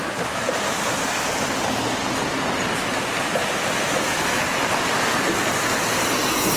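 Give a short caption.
Building-site noise.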